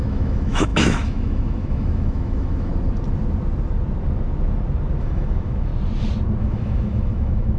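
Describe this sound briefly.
Scania S770's V8 diesel running steadily at cruising speed, heard inside the cab as an even low rumble with tyre and road noise.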